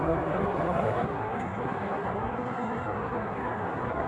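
Skateboard wheels rolling steadily over a smooth skatepark surface, an even rolling noise with no pauses or impacts.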